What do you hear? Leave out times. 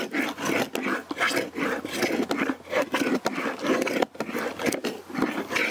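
A hand tool worked back and forth over oak wood in repeated rubbing strokes.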